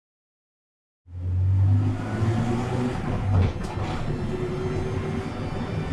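Silence for about a second, then a car's engine and road noise start abruptly and run steadily with a deep drone.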